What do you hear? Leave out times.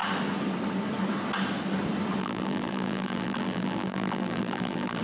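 Clear polycarbonate rolling-shutter slats clicking and knocking as they are handled and a metal rod is slid through their hinge knuckles: a few sharp clicks.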